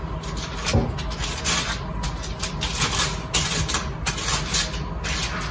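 Foil wrapper of a block of softened cream cheese crinkling as it is peeled open by hand, a run of quick crackly rustles, with a soft knock about half a second in.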